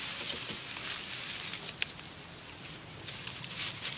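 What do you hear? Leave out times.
Rustling and crackling of cut grass and sticks being handled as bundles of grass are pressed and tied onto a frame of bent sticks, with many small sharp clicks.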